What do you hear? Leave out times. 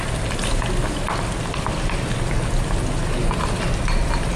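Chicken pieces frying in hot oil in a nonstick pan, sizzling steadily as a yogurt and spice marinade goes in and is stirred with a wooden spatula, with scattered sharp crackles and ticks.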